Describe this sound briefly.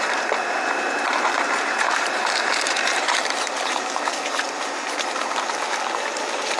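Raccoons eating Ritz crackers and moving about on a plastic tarp: irregular clusters of crunches, crinkles and clicks over a steady background noise.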